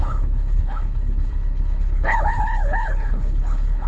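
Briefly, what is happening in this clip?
Short high animal yelps.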